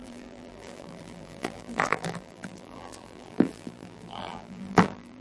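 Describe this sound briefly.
A handful of sharp knocks and clinks from a ceramic plate and metal fork being handled, over a steady low hum.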